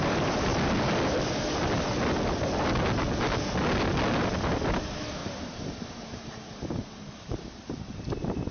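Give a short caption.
Wind buffeting the microphone, loud and rough, over a double-decker bus pulling away and passing street traffic.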